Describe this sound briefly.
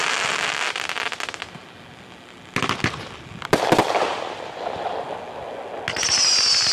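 Consumer firework going off.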